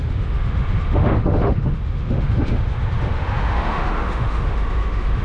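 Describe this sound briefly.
Steady low wind rumble on the microphone mixed with road noise, as heard while riding along a road, with occasional short knocks and a faint steady hum underneath.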